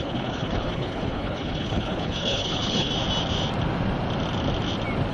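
Strong wind rushing steadily, with a faint high whine that swells about two and a half seconds in; the sound cuts out for a moment near the end.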